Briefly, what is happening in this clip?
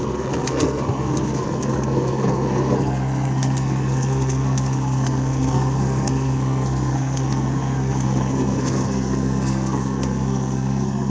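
Kubota MU4501 tractor's four-cylinder diesel engine running steadily under load, driving a rotavator that churns through dry soil, with scattered crackles.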